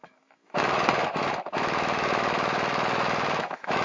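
Airsoft RPK firing full-auto in several rapid bursts after a short quiet start. The longest burst runs about two seconds, and a short one comes near the end.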